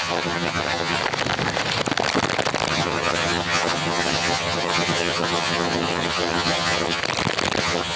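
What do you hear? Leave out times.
Heavy tropical downpour: dense, steady rain pouring onto a wet road.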